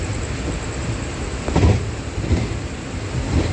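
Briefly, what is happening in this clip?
A train running on the rails.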